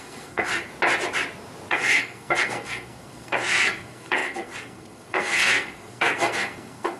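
Chalk drawing on a blackboard: a run of short scratchy strokes, about two a second, as lines and arrows are drawn.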